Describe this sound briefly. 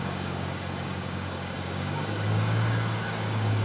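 Single-engine propeller aircraft heard from inside the cabin during its landing on an unpaved dirt runway: a steady engine and propeller drone with a low hum that swells and fades.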